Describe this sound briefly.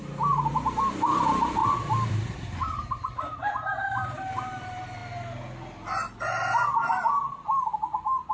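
Zebra doves (perkutut) calling back and forth, each phrase a quick run of soft staccato coo notes, repeated many times.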